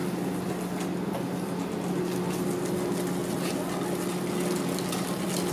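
Wire whisk stirring pancake batter in a stainless steel mixing bowl, with quick light clinks and scrapes of the wires against the metal that come more often in the second half. A steady low hum runs underneath.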